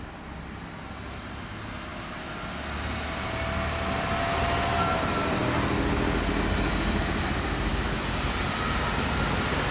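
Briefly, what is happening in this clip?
DSB intercity multiple-unit train passing close by on the near track.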